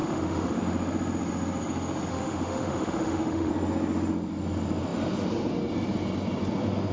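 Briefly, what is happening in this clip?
British Rail Class 390 Pendolino electric train pulling in and slowing alongside the platform.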